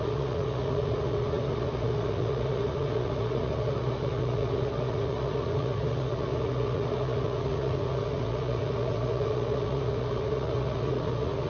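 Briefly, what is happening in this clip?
Steady mechanical hum: a low drone with a higher steady tone above it, unchanging in level.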